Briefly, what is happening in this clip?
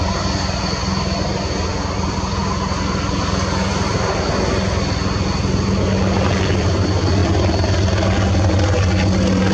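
Mirage 2000-5 fighter's single M53-P2 jet engine running at taxi power: a steady high-pitched turbine whine over a broad rushing noise.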